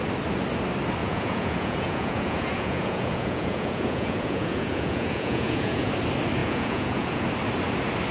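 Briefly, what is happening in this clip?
Steady rushing of a large waterfall in monsoon spate, a loud, even noise of falling water.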